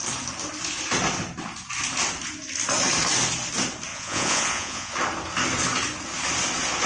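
Cardboard wrapping being torn and pulled open by hand: scattered crackles and rustles, with one louder tear about three seconds in.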